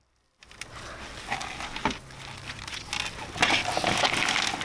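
Dry, chaff-filled potting mix rustling and crackling as a plant is worked out of a black plastic pot, with sharp crackling clicks about 2, 3.3 and 4 seconds in. It starts about half a second in and grows louder.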